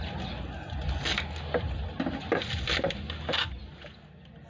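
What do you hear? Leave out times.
Knife cutting spring onions and ginger on a cutting board: a handful of irregular sharp knocks as the blade meets the board.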